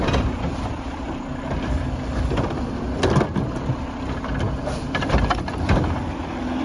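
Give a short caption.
Front-loading garbage truck fitted with a Curotto Can, its diesel engine running loudly under repeated sharp bangs and clanks from the collection equipment.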